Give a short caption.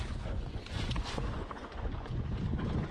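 Wind buffeting the microphone over the rumble of mountain bike tyres rolling on a dirt trail, with scattered sharp clicks and rattles from the bike.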